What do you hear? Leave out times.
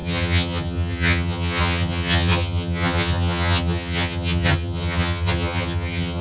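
Hands squeezing and crumbling clumps of gritty charcoal dust: a continuous stream of dry crunching and crackling, with a few louder, sharper cracks as firmer lumps break. A steady low hum runs underneath.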